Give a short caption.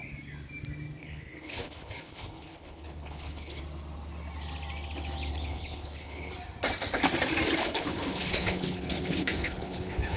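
Wind buffeting the microphone in gusts.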